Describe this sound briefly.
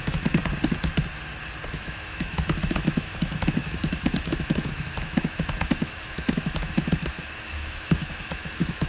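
Computer keyboard typing in irregular bursts of clicks over a faint steady high hum.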